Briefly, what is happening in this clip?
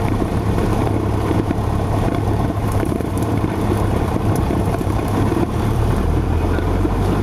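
Single-engine light airplane's piston engine and propeller heard from inside the cabin, running steadily.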